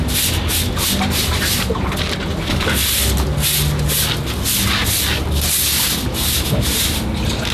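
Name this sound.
broom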